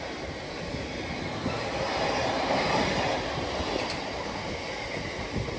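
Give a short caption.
Container freight train's wagons rolling past, steel wheels clattering over the rail joints in repeated knocks over a steady rumble, with a faint high wheel squeal.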